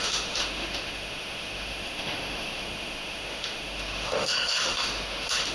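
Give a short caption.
Abyssinian cat crunching dry kibble, with pieces clicking against its ceramic bowl.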